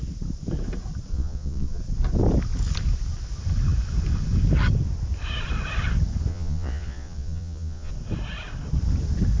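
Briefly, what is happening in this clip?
Wind rumbling on the microphone, with several short bursts of whirring from a spinning reel being cranked.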